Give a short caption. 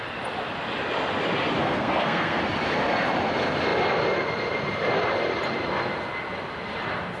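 An airplane passing overhead.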